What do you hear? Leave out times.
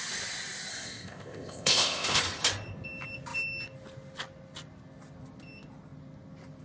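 Laser cutting head's assist gas hissing steadily from the nozzle as it cuts through a rotating metal tube.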